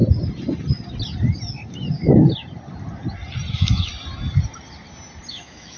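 Wind buffeting the microphone in irregular gusts, with small birds chirping in short, repeated notes.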